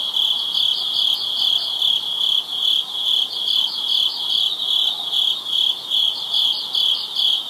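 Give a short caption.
Crickets chirping: one steady, rapidly pulsing high trill throughout.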